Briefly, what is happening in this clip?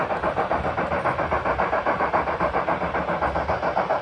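Sound module of a KM1 gauge 1 model of the class 50.40 Franco-Crosti steam locomotive playing fast, steady steam chuffing as the model runs.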